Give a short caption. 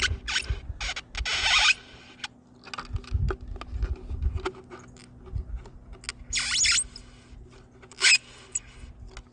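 Plastic strip squeaking and scraping as it is pulled through the blade of a wooden bottle cutter, cut off a PET water bottle, in several irregular pulls.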